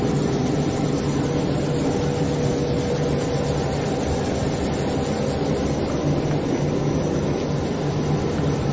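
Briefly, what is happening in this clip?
A running BOPP tape coating machine: a loud, steady mechanical drone with a low, even hum underneath.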